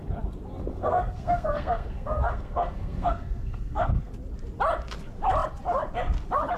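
A dog barking repeatedly in quick, short barks, a few a second.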